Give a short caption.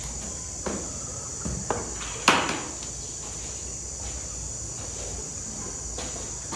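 Steady high-pitched insect drone.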